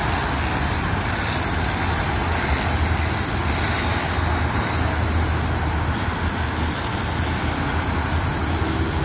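Mini quadcopter's small motors and propellers whining faintly and high, the pitch shifting as it flies at a distance, over a steady low rumble.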